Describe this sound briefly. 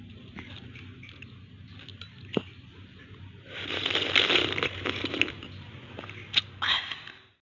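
Chickens clucking in the background over a steady low hum.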